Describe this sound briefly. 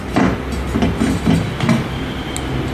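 Square porcelain jar being handled and turned over: scattered knocks and clinks of the ceramic against the surface it rests on.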